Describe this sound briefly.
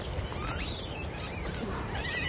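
A steady, high-pitched insect drone with birds chirping over it now and then.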